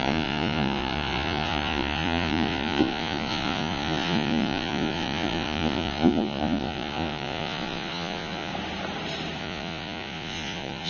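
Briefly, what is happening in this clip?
Heavily loaded lorry's diesel engine running steadily at low speed as it crawls through muddy potholes.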